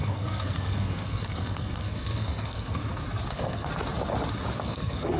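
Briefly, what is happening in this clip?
A hot frying pan hissing as steam comes off it, over a low steady rumble.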